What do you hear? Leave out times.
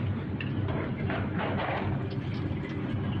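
Mesh strainer scraping and clinking against a steel bowl and wok, several times, as fried cashews and raisins are lifted out of hot oil, over a steady kitchen hum.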